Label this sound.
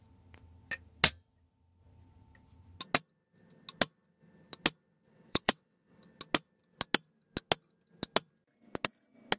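hammer and punch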